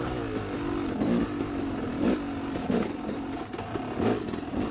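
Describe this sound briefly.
Dirt bike engine revving up and down repeatedly as the rider works the throttle along tight trail.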